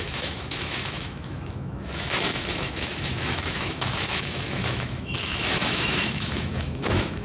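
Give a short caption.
Clear plastic garment packaging crinkling and rustling as clothes are unwrapped and handled.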